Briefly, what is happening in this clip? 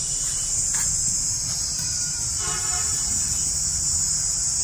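Steady high-pitched chorus of insects.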